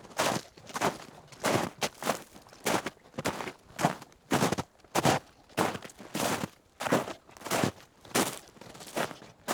Sound effects > Human sounds and actions
footsteps snow 2
footsteps on snow recorded with zoom h6